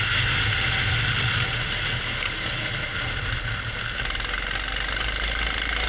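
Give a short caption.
Go-kart's Subaru EX17 single-cylinder four-stroke engine running while the kart drives, heard from on board.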